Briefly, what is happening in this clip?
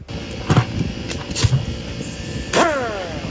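Compressed-air tool working on a car's bare wheel hub: a hiss of air broken by a few metal clanks.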